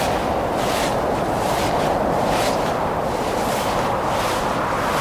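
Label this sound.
footsteps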